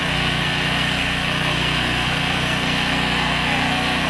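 A small engine running steadily, a constant unchanging drone.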